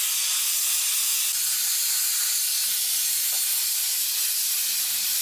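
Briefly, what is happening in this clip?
GEP-2 hot-air plastic welding gun blowing a steady hiss of compressed air from its nozzle while it melts a polyethylene filler strip into a barrel seam. A faint low hum runs underneath.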